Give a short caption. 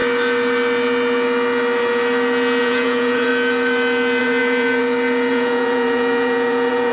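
Electric router running at a constant speed while it cuts a small chamfer along the edge of an acrylic piece. The motor gives a steady, loud whine with a strong low tone.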